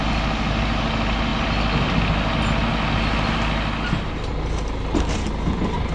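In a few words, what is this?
tractor engine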